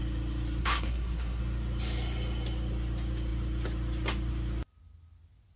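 Lampworking torch burning with a steady hiss over a steady low hum, with a few light clicks of glass and tools, cutting off suddenly about three-quarters of the way through.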